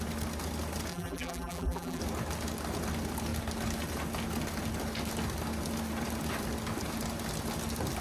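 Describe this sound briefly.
A fishing boat's engine runs steadily with a low hum under a constant hiss of splashing water. Scattered sharp knocks come as pole-caught tuna are swung aboard and land on the deck.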